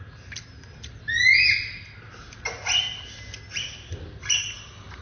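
Infant macaque giving short, high-pitched squeaky calls while sucking on a milk bottle: about four squeals, the loudest one rising in pitch about a second in.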